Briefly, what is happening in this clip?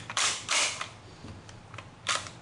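Sharp plastic-and-metal clicks and snaps of a Tokyo Marui Glock 17 gas blowback airsoft pistol being put together by hand: the slide fitted onto the frame and the gas magazine pushed into the grip, in several short clusters.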